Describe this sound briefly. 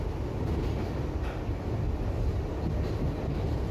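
Ride noise inside an R62A subway car running at speed: a steady rumble of steel wheels on the rails, with a few light clicks scattered through it.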